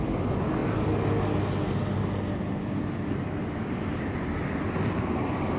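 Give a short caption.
Steady road traffic on a bridge: passing vehicles' engines and tyres make a continuous noise, with engine hums rising and falling as they go by.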